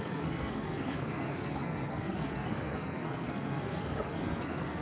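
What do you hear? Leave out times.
Muddy floodwater pouring over the crest of a concrete irrigation weir and rushing down its spillway, a loud, steady rush of water.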